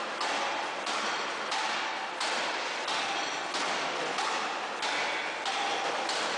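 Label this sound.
forging hammer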